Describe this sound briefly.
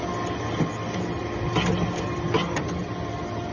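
Hydraulic metal-chip briquetting press running: a loud, steady hum and whine from its pump unit.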